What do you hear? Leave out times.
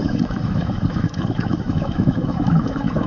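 Scuba diver breathing through a regulator underwater.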